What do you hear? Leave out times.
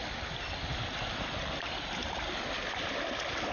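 Small sea waves washing and breaking gently on a sandy, rocky shore.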